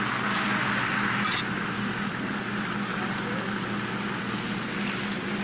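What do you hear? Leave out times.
A few sharp knocks.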